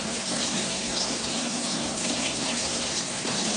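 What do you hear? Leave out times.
Water spraying steadily down onto plastic toy figures, washing the paint off them.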